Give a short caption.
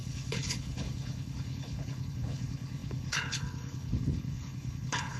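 A small engine running steadily throughout, with scattered sharp clinks and knocks of cooking utensils against pots.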